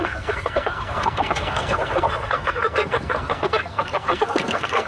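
A crowded flock of chickens in a coop clucking, many short calls overlapping at feeding time.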